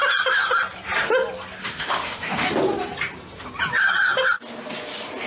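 Water splashing in a filled bathtub, with a few short cries in between.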